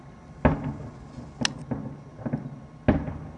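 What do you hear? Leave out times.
Aerial fireworks shells bursting.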